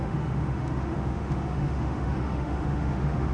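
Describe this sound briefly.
Steady, loud low rumble of an airliner cabin in flight: jet engine and airflow noise.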